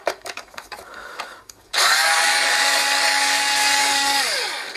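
Cordless drill-driver running steadily for about two and a half seconds as it backs a screw out of a steam iron's plastic housing, then winding down with falling pitch. A few light clicks of handling come before the motor starts.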